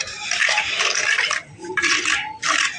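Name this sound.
trowel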